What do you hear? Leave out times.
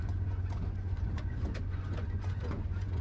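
Polaris side-by-side UTV engine running steadily under way, a heavy low drone with a wavering high whine over it. Scattered rattles and knocks come from the machine bouncing over the rough dirt trail.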